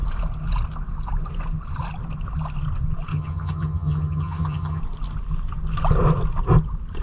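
Water splashing and gurgling around a paddled kayak, with small irregular splashes from the paddle, over a constant low rumble of wind on the microphone.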